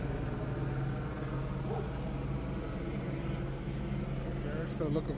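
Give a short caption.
Police helicopter hovering overhead: a steady, low rotor drone that does not change.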